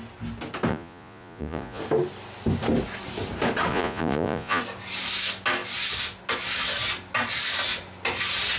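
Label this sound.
wax scraper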